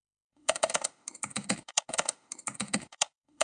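Typing on a computer keyboard: bursts of rapid key clicks with short pauses between them, starting about half a second in.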